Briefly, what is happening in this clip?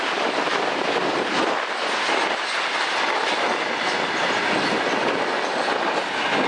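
Loaded coal freight wagons rolling past close by: a steady rumble and clickety-clack of wheels over rail joints.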